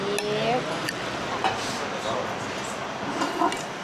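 A fork clinking against a china plate in a few sharp taps, the first two about half a second and a second in, under a short hummed "mmm" in the first second, with low restaurant background noise.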